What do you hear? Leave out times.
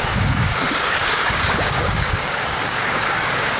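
Small sea waves lapping and washing in at the water's edge, with gusts of wind buffeting the microphone.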